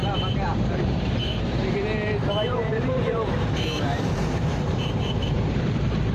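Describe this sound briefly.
Steady low rumble of engine and road noise inside a moving car.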